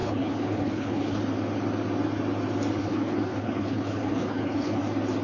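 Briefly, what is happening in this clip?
Steady low hum under a soft hiss of background noise.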